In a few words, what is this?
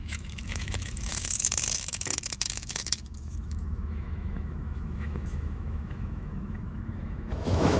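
floor mat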